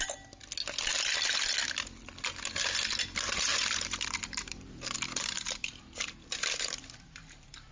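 Boiled snail shells clattering and clinking against each other and a bowl as they are tipped and scooped, in a few rattling bursts that die away near the end.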